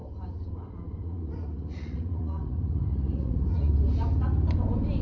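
Low steady rumble that grows steadily louder, under faint, indistinct voices, with a couple of brief clicks.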